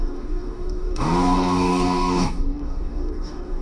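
Vacuum pump of a Hikari HK915 desoldering station switching on once, about a second in, and running for a little over a second. It makes a buzzing hum that rises in pitch as it spins up and sinks as it stops, sucking molten solder off a circuit-board pin. A low steady hum lies underneath throughout.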